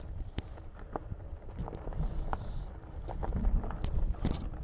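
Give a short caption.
Enduro mountain bike ridden down a rough dirt and rock trail. The tyres make a steady low rumble on the ground, and many short clacks and rattles come from the bike over the bumps.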